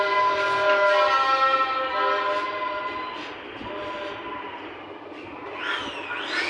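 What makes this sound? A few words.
horn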